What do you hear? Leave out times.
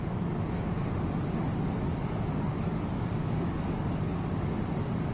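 Steady roar of a Boeing 777-300ER's cabin in cruise, the rush of airflow and engines, even and unchanging.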